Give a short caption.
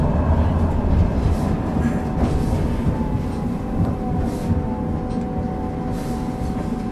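Interior sound of a Duewag/Kiepe B80D light-rail car.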